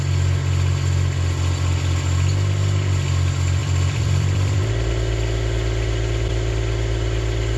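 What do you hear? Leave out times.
The engine and hydraulics of a Skylift Mini-Derrick tracked digger derrick running steadily, its note stepping down and back up several times as the boom is raised under hydraulic load.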